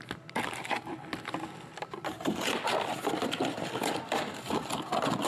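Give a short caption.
Foil trading-card packs crinkling and rustling as they are handled, with knocks from a cardboard box, in irregular crackly bursts.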